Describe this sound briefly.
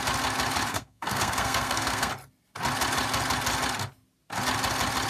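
Domestic electric sewing machine zigzag-stitching a fabric ruffle onto a paper card, running in about six short bursts of rapid needle strokes with brief stops between them as the fabric is folded.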